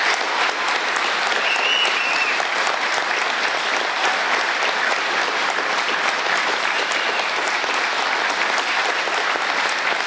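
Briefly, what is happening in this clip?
Audience applauding steadily, with a few short cheers rising above the clapping.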